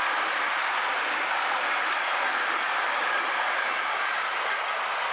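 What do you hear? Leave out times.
Container freight train's wagons rolling past at speed: a loud, steady noise of steel wheels on the rails.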